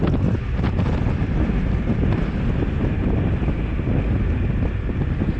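Steady wind buffeting on the microphone of a moving motorcycle, with the bike's engine and road noise underneath.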